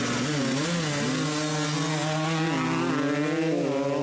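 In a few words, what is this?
dirt bike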